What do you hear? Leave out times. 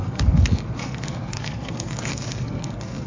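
Thin clear plastic kit bag crinkling and rustling as it is handled, with light clicks of plastic model parts.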